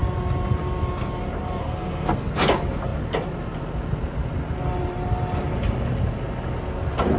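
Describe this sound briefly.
Kubota SVL95 compact track loader's diesel engine running as the machine climbs onto an equipment trailer.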